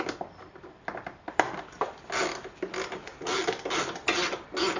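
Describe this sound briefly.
Hand screwdriver with a T25 Torx bit undoing the screws on a headlight's plastic mount.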